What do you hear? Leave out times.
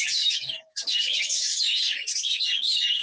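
A flock of budgerigars chattering and warbling.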